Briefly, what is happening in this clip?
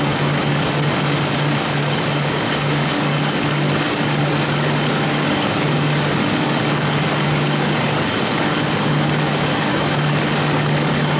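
Prototype powerboat running steadily under way, its twin Scania 12-litre six-cylinder diesels giving an unchanging drone under a constant rushing noise.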